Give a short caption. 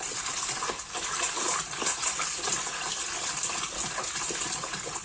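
Water running steadily.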